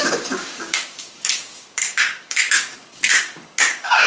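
Men laughing hard in breathy, near-voiceless bursts, about two a second.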